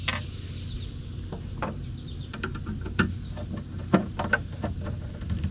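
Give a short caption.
Hand screwdriver working small screws out of a metal door stay on a wooden cabinet: scattered light metallic clicks and scrapes.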